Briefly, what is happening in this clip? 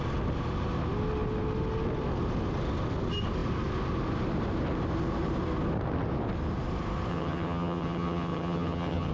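Steady wind and road noise of a Royal Enfield motorcycle riding along a highway, with its engine running underneath.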